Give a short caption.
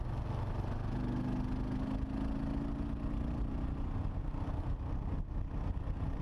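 Kawasaki KLR650's single-cylinder four-stroke engine running steadily under way, with heavy wind rumble on the helmet-mounted microphone.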